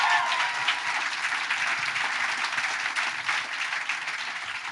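Audience applauding after a live poetry reading, with a brief whoop over the clapping at the start. The applause gradually dies away.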